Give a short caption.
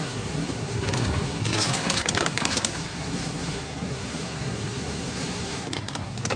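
Rain falling on a car's roof and windshield, heard from inside the moving car, over a steady low rumble of tyres on the wet road.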